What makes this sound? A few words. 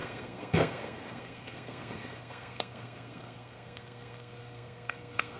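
handling noise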